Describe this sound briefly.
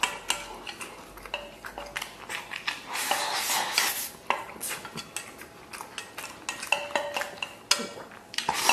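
Wooden chopsticks clicking and scraping against a stainless steel bowl as food is shoveled into the mouth, with chewing.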